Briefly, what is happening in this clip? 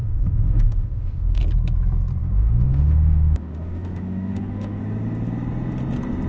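Cabin sound of a stage-2 tuned BMW 535d's twin-turbo straight-six diesel.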